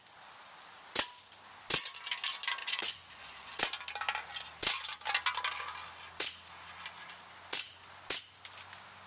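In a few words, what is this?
BB pistol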